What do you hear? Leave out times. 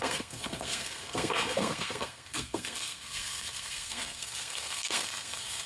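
Plastic packaging crinkling and rustling as toy parts are unwrapped by hand, with irregular sharp crackles.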